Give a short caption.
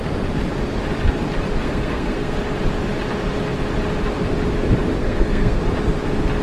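Steady launch-pad noise around a fully fuelled Falcon 9 rocket in its final countdown, with a low rumble, wind on the microphone and a faint steady hum.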